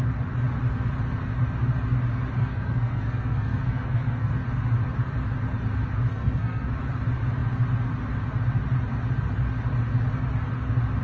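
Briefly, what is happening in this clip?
Steady low machine hum with a rumble underneath, unchanging throughout.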